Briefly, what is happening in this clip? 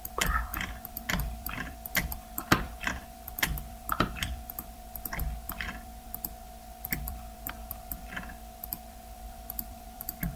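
Computer mouse clicking over and over at an uneven pace, each click setting a point of a polygonal lasso selection, over a faint steady hum.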